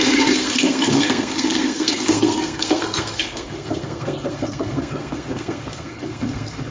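Fermenting kaffir lime wine must (the first ferment) pouring from a plastic fermenting container into a cloth straining bag. The stream is heavy at first and tapers off to a trickle and scattered drips.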